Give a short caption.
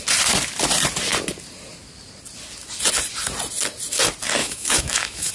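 Dry bamboo leaf litter and twigs crackling and snapping in irregular bursts as they are handled and disturbed.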